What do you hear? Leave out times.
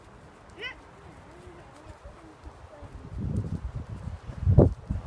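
A horse's hooves trotting on a soft arena surface, dull and muffled.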